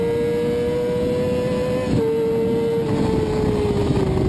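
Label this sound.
motorcycle engine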